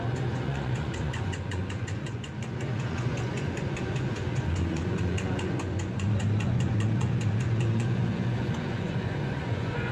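A steady low engine-like hum with a fast, even ticking, about five ticks a second, that stops about seven and a half seconds in.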